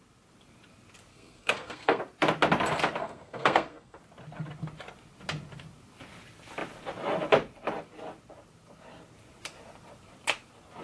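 Irregular clicks and rustling of electrical cables and small plastic connectors being handled and plugged into a 3D printer.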